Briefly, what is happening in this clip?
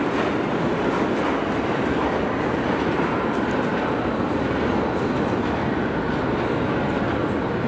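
R46 subway train pulling out of the station.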